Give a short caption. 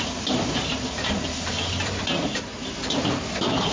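A metal ladle scrapes and clanks against a wok as food is stir-fried over a high gas flame, over steady sizzling.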